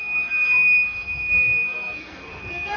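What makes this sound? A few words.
amplifier feedback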